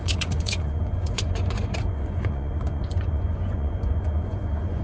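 A plastic soda bottle's screw cap is twisted open and handled, giving a few sharp clicks in the first couple of seconds. A steady low hum fills the car cabin underneath.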